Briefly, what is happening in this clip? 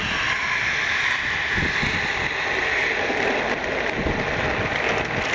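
Fire hose recharging after the hose clamp is released.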